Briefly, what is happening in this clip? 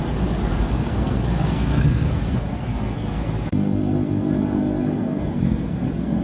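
Street traffic noise with the rumble of a passing Hong Kong double-decker tram.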